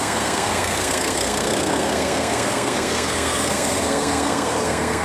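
A pack of go-karts driving past, several small kart engines running loudly together as they go through a corner.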